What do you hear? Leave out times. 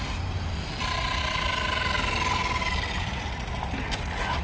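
Electric motor of a Kyosho GT2-e RC car whining as the car drives on asphalt.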